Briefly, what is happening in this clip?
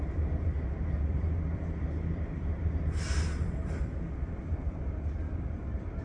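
Steady low engine rumble and hum with water rushing along a large ship's hull.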